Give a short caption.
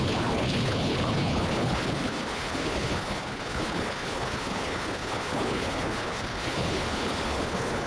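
Airflow rushing over the onboard camera microphone of a 1/6 scale BAC IV model glider in flight.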